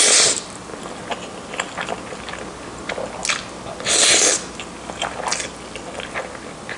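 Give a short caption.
Close-miked eating sounds as spaghetti is eaten: quiet wet chewing and mouth clicks.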